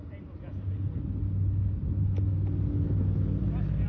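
A vehicle engine running steadily with a low hum, growing louder about a second in. A single sharp click comes a little past halfway.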